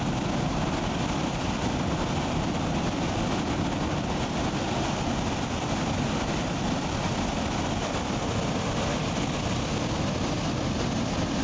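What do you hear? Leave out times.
Dam bypass outlet discharging.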